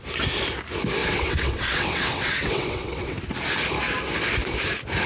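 A cloth rubbing and wiping over a motorcycle fork lower leg, a soft scratchy scrubbing with a few light knocks of the tube being handled.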